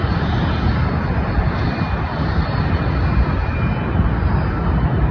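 Jet engines of an approaching Airbus A320 airliner: a steady low rumble with a faint high whine.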